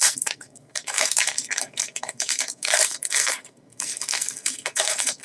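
Crinkling and rustling of a foil booster-pack wrapper and trading cards being handled, in quick runs with short pauses, stopping just before the end.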